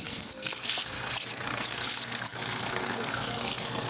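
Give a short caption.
An engine running steadily.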